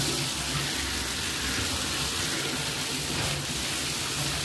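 Water running steadily into a tiled bathtub from the tub and shower fixture, a constant hiss of splashing water.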